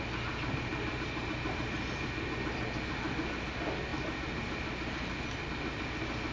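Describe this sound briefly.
Steady hiss and low electrical hum of an old home-video camcorder recording.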